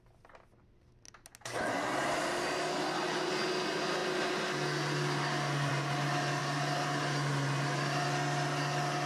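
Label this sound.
vacuum cleaner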